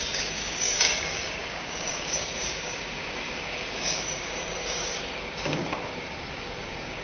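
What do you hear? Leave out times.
Mullion cutting saw cutting through a uPVC window profile, in several uneven bursts of cutting noise, each with a high whine.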